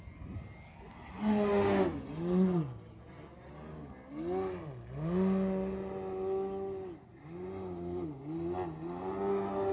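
Electric RC aerobatic plane's Dualsky GA8000 motor driving a 28x12 propeller in flight: a loud buzzing drone comes in about a second in, its pitch repeatedly dropping and climbing with the throttle, then holding steady near the end.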